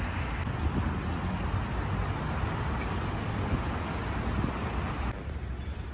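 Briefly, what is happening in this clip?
Steady city street traffic noise: a continuous low rumble of passing cars.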